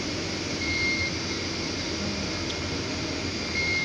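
Steady background hum and hiss of shop ambience, a continuous even noise with a few faint brief high tones.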